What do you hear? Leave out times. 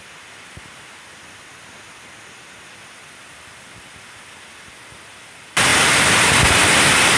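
Steady hiss of background noise with no distinct events.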